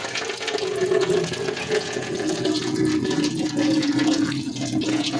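Cloudy rice-rinsing water poured in a steady stream from a container into a stainless steel sink and down the drain, with a steady low tone that sags slightly in pitch.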